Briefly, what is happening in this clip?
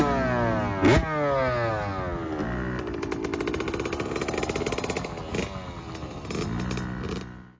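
Small Yamaha petrol dirt bikes running close by, one held at idle while the throttle is blipped again and again so the engine note repeatedly rises and falls.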